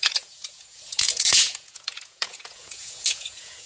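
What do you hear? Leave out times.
Dry sticks and twigs being handled, snapped and laid on stones, with the crinkle of dry leaves.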